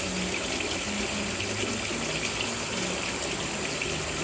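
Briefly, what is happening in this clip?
Water trickling and splashing down a rock patio fountain, a steady gurgling flow.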